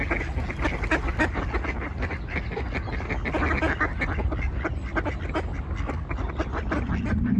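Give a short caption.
A flock of mallard ducks quacking, many calls overlapping in a dense, continuous chorus.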